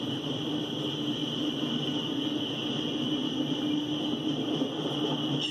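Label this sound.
freight train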